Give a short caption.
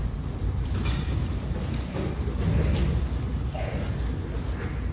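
Low steady rumble of a large hall, with a few scattered knocks and faint indistinct murmurs.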